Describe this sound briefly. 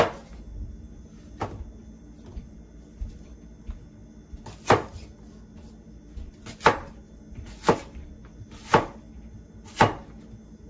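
Large high-carbon steel butcher knife chopping an apple on a cutting board: a series of sharp knocks as the blade comes down onto the board, at uneven intervals with fainter taps between.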